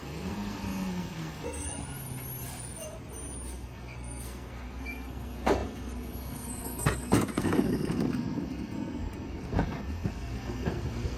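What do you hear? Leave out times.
Mack MRU rear-loader garbage truck's diesel engine running, with sharp clanks and bangs as a trash cart is hooked on and worked on the rear cart tipper.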